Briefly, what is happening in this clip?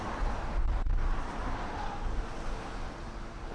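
Wind buffeting the microphone in a heavy, loud rumble over road traffic.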